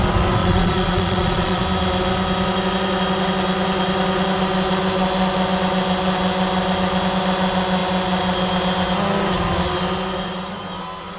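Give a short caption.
DJI quadcopter's electric motors and propellers droning steadily, heard through the GoPro mounted on board.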